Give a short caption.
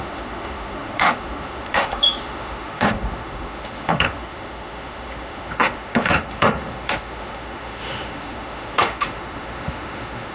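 A spoon stirring shrimp in a creamy coconut-milk sauce in a skillet, clinking and knocking against the pan in sharp, irregular strikes.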